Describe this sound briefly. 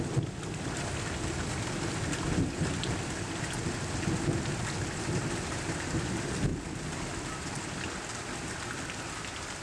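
Rain falling steadily through a thunderstorm.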